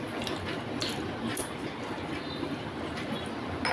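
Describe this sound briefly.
Fingers picking fish flesh off the bones on a plate, with several short sharp clicks and taps against the plate over a steady background noise.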